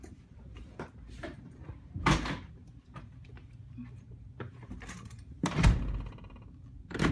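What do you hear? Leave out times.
A hotel room door and its metal security latch being handled: a handful of sharp knocks and thuds.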